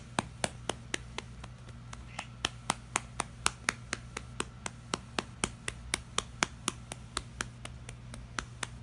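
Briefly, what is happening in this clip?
A hand patting a cat's rump over and over.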